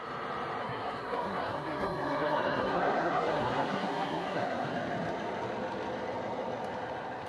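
Class 29 diesel engine sound from the DCC sound decoder's small speaker in a model Class 22 locomotive, running under power with turbo whistle. It grows louder as the loco passes close, peaking about two and a half seconds in, then eases off as the coaches follow.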